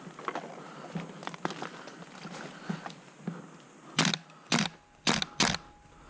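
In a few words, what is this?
airsoft gun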